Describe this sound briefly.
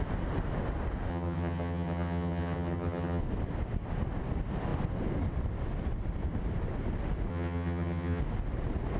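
Steady riding noise from a moving motorcycle: wind rushing over the microphone with the engine and road noise underneath.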